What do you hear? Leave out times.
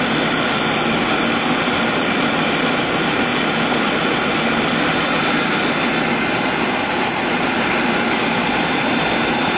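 Food processor motor running steadily while puréeing black beans into a smooth dip.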